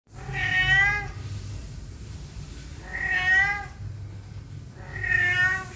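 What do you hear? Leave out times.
Ginger Persian cat meowing over and over.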